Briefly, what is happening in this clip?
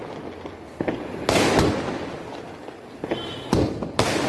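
A 30-shot sky shot fireworks cake (Elephant Brand 'Night India') firing in sequence.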